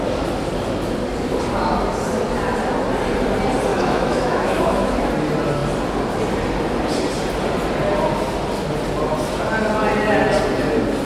Sitting on the benches on the ground floor of the stairwell to Level 3, outside 'Samson and the Philistines'.
Tascam DR-40 with internal mics, X position